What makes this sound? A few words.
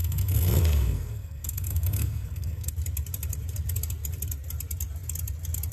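car engine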